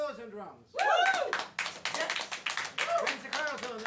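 Audience clapping, with several voices whooping and cheering on rising-and-falling calls, loudest from about a second in.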